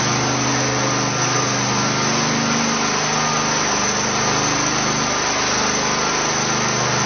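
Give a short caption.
Propane-powered Phoenix floor burnisher running steadily as its pad buffs a tile floor: the small gas engine's even drone with a steady high hiss above it.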